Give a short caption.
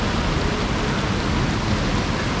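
Steady, even rushing water noise, with no distinct events standing out.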